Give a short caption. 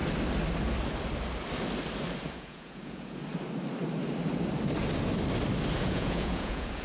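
Small waves breaking and washing over a pebble shore.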